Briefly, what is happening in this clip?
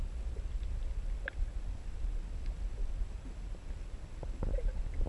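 Low, muffled rumble of water heard through an underwater camera, with scattered faint clicks and knocks.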